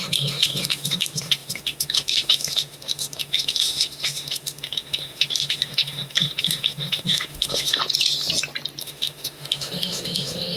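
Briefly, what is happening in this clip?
Cat licking a Churu paste treat from a squeeze tube held to its mouth: a run of small, wet, irregular tongue-and-lip clicks.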